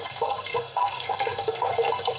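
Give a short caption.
Tap water pouring from a faucet into a hand-held plastic tub.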